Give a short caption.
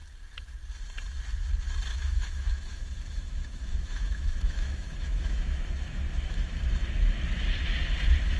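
Skis hissing and scraping over packed snow during a downhill run, with a steady low rumble of wind buffeting the camera's microphone.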